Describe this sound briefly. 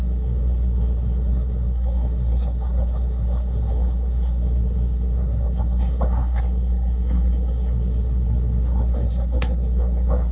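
A steady, unchanging low engine or motor drone, with voices speaking now and then over it.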